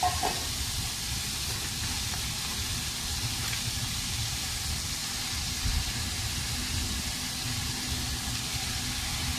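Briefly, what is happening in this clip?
Diced tomatoes and onion frying in a pan with a steady sizzle. A wooden spoon stirs them.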